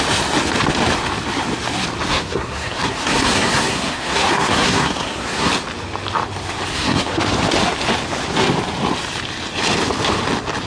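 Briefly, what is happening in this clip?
Fabric of an Ameristep Doghouse pop-up hunting blind rustling and flapping as it is unfolded and springs open into shape.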